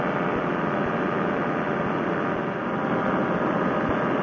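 Fresh Breeze Monster paramotor engine with a freshly repaired exhaust silencer, running as a steady drone in cruise flight, mixed with propeller and air noise.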